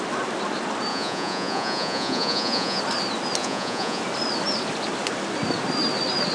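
A small songbird twittering in rapid chirps from about half a second in, with a gap about four and a half seconds in and a shorter run near the end, over a steady background hiss.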